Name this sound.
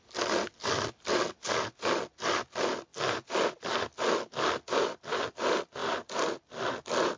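pocket chainsaw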